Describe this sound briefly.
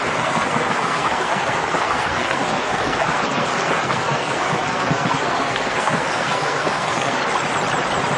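Steady, unbroken rush of flowing water, like a stream or small waterfall spilling into a pool. A few faint, short, high-pitched trills come and go over it.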